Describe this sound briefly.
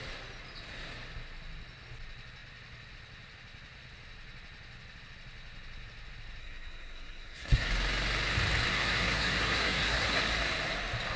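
Go-kart engine running, heard from onboard while the kart is driven, with a few sharp knocks from the kart.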